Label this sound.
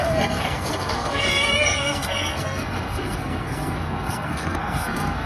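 voices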